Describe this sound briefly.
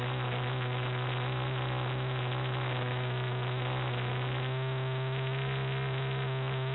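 Single-cylinder glow-fuel model airplane engine and propeller running at high throttle, heard close up from the onboard camera.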